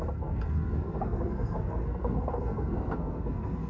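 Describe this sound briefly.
Ride noise inside an Alstom Citadis X05 light rail tram in motion: a steady low rumble with scattered clicks and rattles, and a faint steady high tone through much of it.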